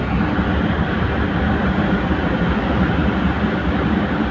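Tugboat's diesel engines running steadily, a loud, even rumble with no breaks.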